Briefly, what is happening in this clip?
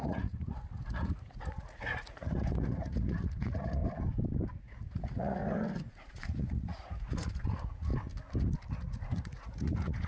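Two dogs play-fighting over a ball, growling and scuffling on concrete in uneven bursts.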